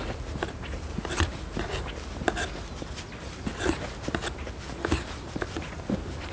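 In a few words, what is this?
footsteps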